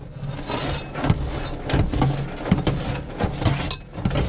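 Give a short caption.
Two metal popcorn scoops tossing and stirring a heap of freshly popped, seasoned popcorn on the metal floor of a popcorn machine cabinet.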